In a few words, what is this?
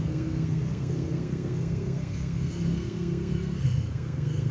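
engine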